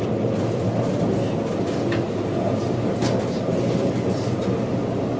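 Running noise inside a Deutsche Bahn Intercity passenger coach as the train pulls out of a station: a steady rumble, with a few sharp clicks about two and three seconds in.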